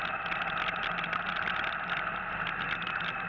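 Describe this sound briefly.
Car driving on rain-soaked streets, heard from inside the cabin: the engine running with its pitch slowly rising and falling with speed, tyres hissing on the wet road and rain ticking on the body and windscreen.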